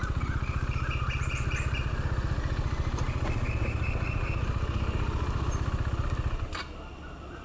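KTM 390's single-cylinder engine running steadily at low revs as the motorcycle rolls slowly to a stop, then cutting out suddenly about six and a half seconds in, followed by a sharp click.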